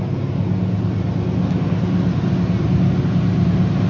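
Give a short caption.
CSX GE AC6000CW diesel locomotive approaching, its low engine drone growing steadily louder as it nears.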